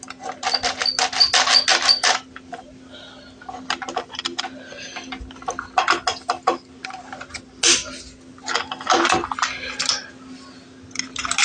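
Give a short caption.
Small hard-plastic toys being handled on a wooden table.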